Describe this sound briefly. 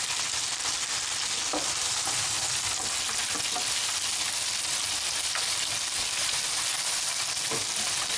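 Floured shrimp deep-frying in hot oil in an electric deep fryer, a steady sizzle, with the shrimp now cooked to colour. Occasional faint clicks come from wooden chopsticks stirring them in the fryer basket.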